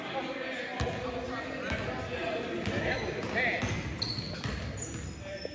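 A basketball bouncing on a hardwood gym floor, with sharp bounces about once a second echoing in a large hall, under players' voices.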